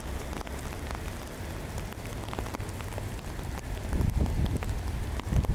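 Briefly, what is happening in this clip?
Heavy downpour with small hail: a dense hiss of rain on the wet street.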